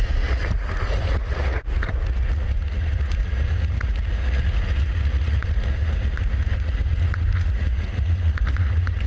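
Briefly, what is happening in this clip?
Yamaha snowmobile running across snow, its engine droning under wind rumble on the microphone.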